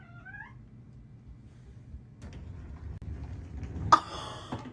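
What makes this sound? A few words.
cat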